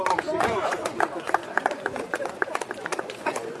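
Scattered hand clapping from a small outdoor audience: uneven sharp claps, several a second, with a few voices mixed in.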